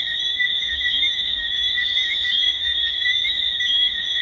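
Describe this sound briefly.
Chorus of Bermuda tree frogs (whistling frogs) calling continuously in a steady high shrill of overlapping whistles.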